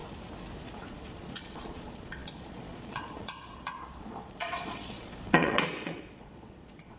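Chicken sizzling on a ridged grill pan over a gas flame, with metal tongs clicking and scraping against the pan as pieces are lifted out. A louder clatter comes about five and a half seconds in, and the sizzle fades after it.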